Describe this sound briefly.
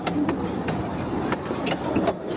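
Wheels of a 15-inch gauge railway carriage clicking irregularly over rail joints and pointwork as the train rolls along at low speed, over a steady running rumble.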